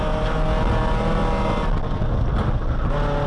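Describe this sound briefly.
Race car's engine heard from inside the cabin, running hard at full throttle. Its pitch climbs in long sweeps and drops back at gear changes and corners.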